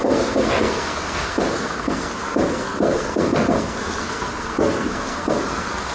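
Writing on a board: a run of short, irregular taps as the strokes go down.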